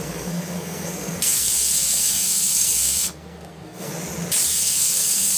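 Aluminium United pressure cooker whistling twice as steam blasts from its weight valve, each loud hissing whistle lasting about two seconds, over a steady softer hiss. The second whistle marks the recipe's end point of two whistles, when the rice is cooked.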